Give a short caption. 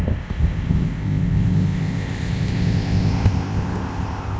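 A car passing by on the street.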